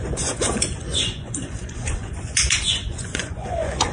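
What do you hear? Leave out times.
Black Labrador crunching small treats taken from a hand: a handful of sharp crunches and clicks.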